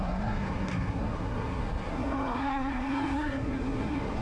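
Sport motorcycle engine running at moderate, fairly steady revs while riding, its pitch climbing a little as the throttle opens about two seconds in, over low wind and road rumble.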